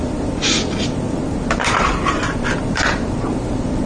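Cylindrical lithium-ion cells being pushed into the plastic slots of a four-bay LiitoKala battery charger: a few sharp clicks, the loudest about two and three seconds in, with a short soft rustle just before the first second.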